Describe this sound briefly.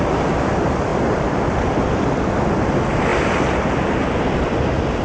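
Ocean waves rolling onto a beach: a continuous wash of surf.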